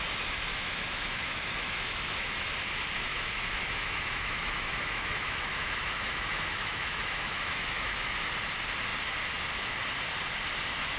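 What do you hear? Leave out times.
Whitewater rapids rushing over and around boulders: a steady, unbroken noise of churning water.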